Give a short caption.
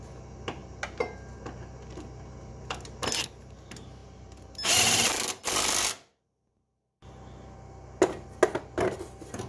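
Tools working on the engine-mount bolts of an SR20 engine swap: scattered metallic clicks and knocks over a steady low hum.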